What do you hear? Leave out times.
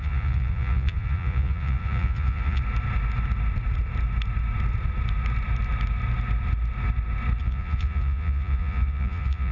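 Honda VFR750 motorcycle's V4 engine running at a steady road speed, mixed with heavy wind rumble on the microphone. A faint whine drifts slightly up and down in pitch.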